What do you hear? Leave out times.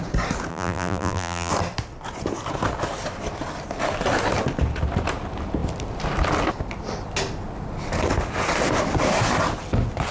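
A cardboard shipping box being cut and torn open and unpacked.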